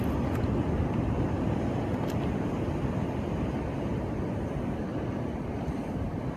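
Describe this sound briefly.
Steady rumbling wind on the microphone mixed with the wash of ocean surf against the cliff base below.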